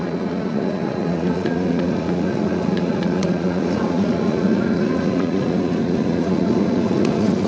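Traxxas TRX-4 scale RC crawler's electric motor and gearbox whining steadily as it crawls slowly over pine needles and rocks, with a few light clicks along the way.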